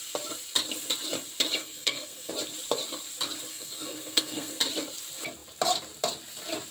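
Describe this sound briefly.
Cooking oil sizzling in a hot aluminium wok and frying pan.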